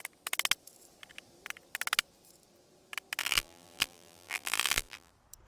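Weathered wooden trap box being handled: several short bursts of rapid clicking and rattling, wood knocking and scraping against wood, with a few single knocks in between.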